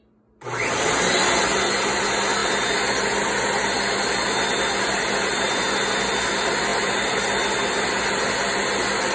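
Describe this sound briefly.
Ninja countertop blender running an automatic program, grinding chickpeas, garlic, lemon juice and olive oil into hummus.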